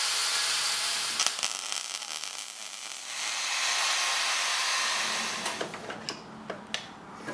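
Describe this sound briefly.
Power tools running in turns, among them an angle grinder cutting steel tubing with a steady high-pitched grind.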